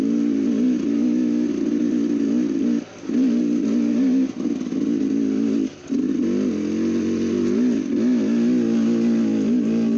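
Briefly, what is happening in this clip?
Dirt bike engine running under constantly changing throttle, its pitch rising and falling as it revs, with brief dips in the sound several times.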